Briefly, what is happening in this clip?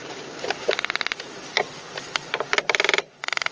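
Hands handling a knife and small items on a workbench: scattered light clicks and knocks.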